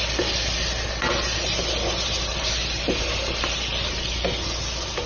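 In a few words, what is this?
frying food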